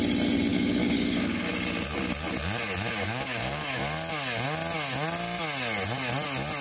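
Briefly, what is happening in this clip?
Holzfforma G660 two-stroke chainsaw with a 36-inch bar.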